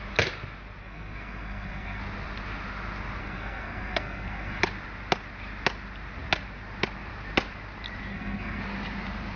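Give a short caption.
Machete blade chopping into a coconut's husk held in the hand.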